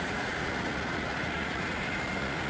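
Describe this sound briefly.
Rolls-Royce Trent 700 turbofans of an Airbus A330-200 running at taxi power as the airliner taxis close by.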